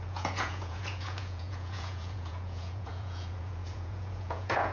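Packaging being handled while unboxing a drone: brief rustles about half a second in and a louder swish of the insert near the end, over a steady low hum.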